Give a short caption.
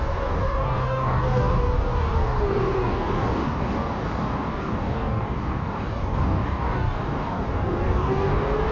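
Electric motor whine rising and falling in pitch as the ride slows and speeds up, over steady wind and road rumble.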